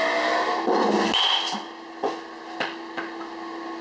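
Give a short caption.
Easton XL1 BBCOR baseball bat hitting baseballs.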